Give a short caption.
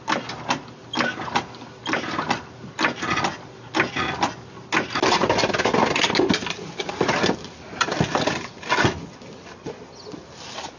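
Hydraulic floor jack being worked under a car to lift it: a run of irregular metallic clicks and knocks.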